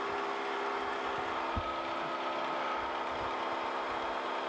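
Wells-Index vertical milling machine running, its spindle turning a milling cutter with a steady machine hum and whine. There is one short knock a little under two seconds in.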